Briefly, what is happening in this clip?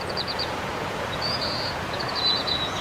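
Blue-and-white flycatcher singing.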